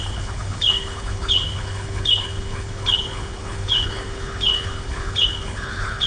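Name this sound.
bird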